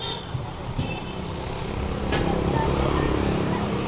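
Street traffic with a motor vehicle's engine running close by, a steady low hum. Short horn toots sound twice in the first second and a half.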